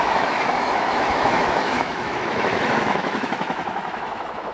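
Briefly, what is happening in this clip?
Rajdhani Express passenger coaches passing at speed: loud wheel-on-rail running noise that fades steadily as the train recedes into the distance.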